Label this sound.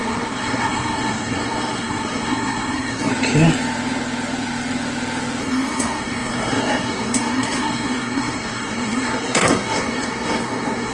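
room hum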